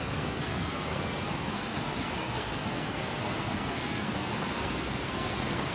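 Small waterfall on a mountain stream, water rushing steadily.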